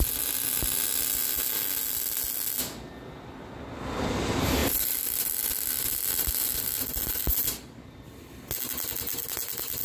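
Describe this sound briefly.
Arc welding on rusty steel exhaust pipe: the arc crackles and hisses in two long beads, each stopping abruptly.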